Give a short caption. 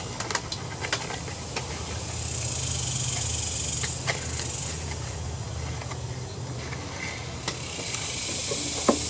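Scattered small metal clicks and taps of a wrench on a Tecumseh mower engine as its new ignition coil is fitted and its air gap set.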